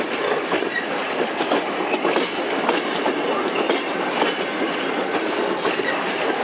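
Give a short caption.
Passenger railway coaches rolling past close by: a steady rumble of steel wheels on the rails with a continuous run of clicks from the wheels passing over rail joints.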